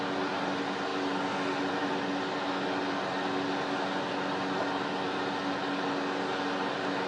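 Steady electric hum with a few low steady tones and a noise haze, like a fan or other motor-driven appliance running in the room.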